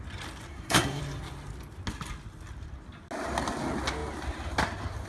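Two sharp knocks. The first, about a second in, has a brief low ring after it. The second, near the end, is a skateboard clacking down as the rider pops onto a metal stair handrail.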